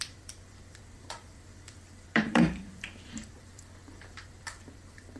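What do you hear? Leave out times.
Mouth noises of someone tasting hot sauce.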